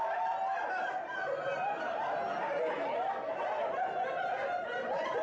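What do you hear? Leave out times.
A roomful of people laughing and chuckling, many voices overlapping without a break.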